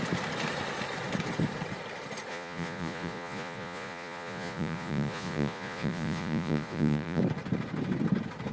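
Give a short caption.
Tractor diesel engine running steadily, driving a PTO-powered post hole digger auger that bores into dry, hard soil.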